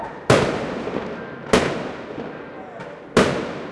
new years eve churchbells+fireworks at midnight+people+atmospheric sounds outdoors 001
new years eve outdoors at midnight: church bells, fireworks, people
ambiance, ambience, ambient, atmo, atmos, atmosphere, background, background-sound, bells, church, field-recording, fireworks, midnight, new-years-eve, outdoor, outdoors, people, ringing, soundscape